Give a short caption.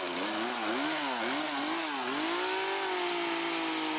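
Chainsaw running and cutting through fallen branches, its engine pitch rising and falling over and over as it is throttled up and loaded in the cut.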